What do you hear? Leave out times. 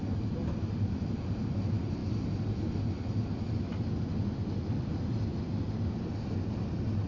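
Steady low rumble of Airbus A380 cabin noise, engines and rushing airflow heard from a passenger seat, on the descent toward landing.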